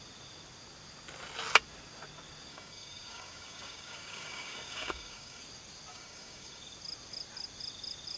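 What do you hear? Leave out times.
Night insect chorus, crickets chirping steadily in high pulsing trills.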